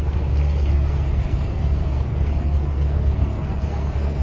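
Homemade river boat under way: a steady low motor hum with water rushing and washing along the hull.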